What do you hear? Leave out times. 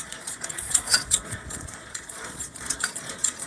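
Irregular metallic clicks, clinks and knocks from hand work on the metal fittings of a pump-puller rig.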